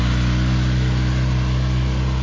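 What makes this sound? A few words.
ATV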